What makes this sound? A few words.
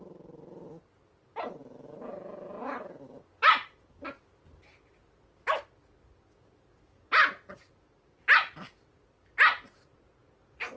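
dog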